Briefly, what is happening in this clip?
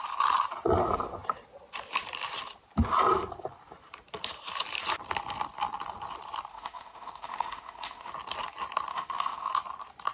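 Kitchen knife cutting a red capia pepper on a wooden cutting board in short runs of quick strokes.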